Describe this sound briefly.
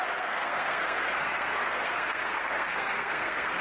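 Audience applauding steadily.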